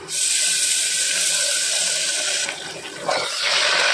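Ginger-garlic paste sizzling as it hits hot oil and fried onions in an aluminium pressure cooker. It is a steady hiss that starts just after the paste drops in, dips briefly about three seconds in, then comes back.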